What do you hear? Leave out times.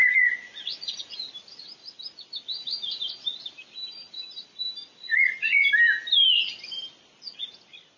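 Songbirds singing in separate short phrases, some warbled and one a quick run of about half a dozen downward-sweeping notes, with gaps between.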